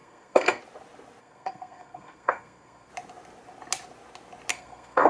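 A series of sharp clicks and taps, about seven in all, from handling a small circuit board and its parts at the workbench. The loudest come about half a second in and near the end.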